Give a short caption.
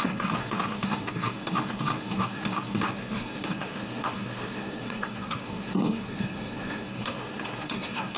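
Metal clicks and clinks of a storm-door pull handle and its screws against an aluminium door frame section, with a screwdriver driving a screw into the handle.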